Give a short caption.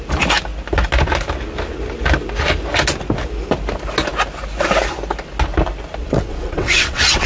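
Plastic Lenovo G510 laptop being handled on a cloth-covered tabletop: scattered knocks and clicks as it is turned over and set down.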